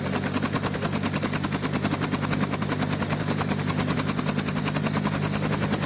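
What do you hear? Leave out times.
Helicopter running steadily, its rotor blades beating in a fast, even rhythm over a constant engine drone.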